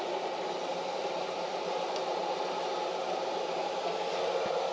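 Steady rush of air blowing from the 4-inch cabin vent of a 12-volt marine air conditioner (Mabru SC12DC) that is running. It swells slightly at the start.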